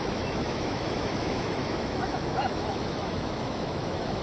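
Steady rushing of a fast, swollen, muddy river in flood, an even unbroken roar of water. A few brief faint high cries come through a little past two seconds in.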